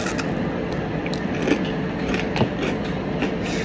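Biting into and chewing a crisp, air-fried plant-based cheeseburger: faint crunches and small scattered clicks over a steady background hum.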